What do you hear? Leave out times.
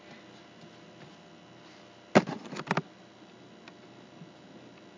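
Knocks, clatter and rustling right at the microphone as the webcam is handled.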